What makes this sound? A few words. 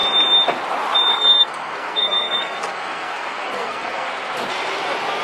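backup alarm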